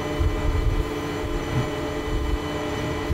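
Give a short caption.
Steady hum made of several held tones.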